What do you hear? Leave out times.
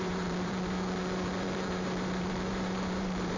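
Wing Dragon 4 RC model airplane's motor and propeller running as a loud, steady hum, picked up close by the camera carried on the plane.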